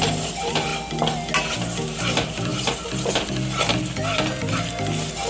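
A wooden spatula stirs and scrapes a butter-and-flour roux as it fries and sizzles in a non-stick pan, in short irregular strokes.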